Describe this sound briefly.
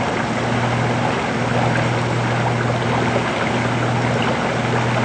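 River water flowing, a steady rushing with a steady low hum underneath.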